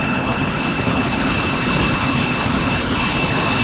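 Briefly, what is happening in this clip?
Machinery of a potato chips/french fries processing line running in a factory hall: a steady mechanical hum with a constant high-pitched whine.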